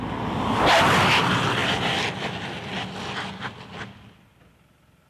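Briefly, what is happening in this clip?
2016 Mitsubishi Outlander diesel, a 2.2-litre turbo-diesel four-cylinder SUV, driving past at speed.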